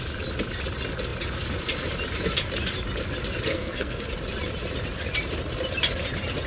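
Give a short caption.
Metal construction site ambience: irregular metallic clanks and clinks over a steady low rumble.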